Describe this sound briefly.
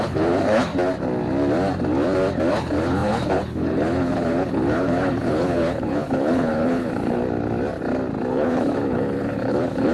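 Trail motorcycle engine running under constant throttle changes, its pitch climbing and dropping again and again as it is ridden.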